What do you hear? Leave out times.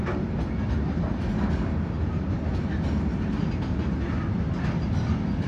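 Freight train wagons rolling past close by: a steady low rumble of steel wheels on the rails, with scattered faint clicks of wheels going over rail joints.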